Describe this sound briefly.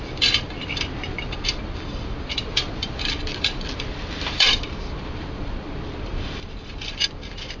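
Bicycle spokes clicking and jingling against the hub motor's flange and the rim as they are threaded through and laced.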